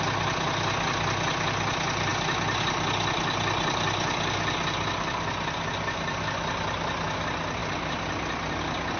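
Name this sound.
truck engine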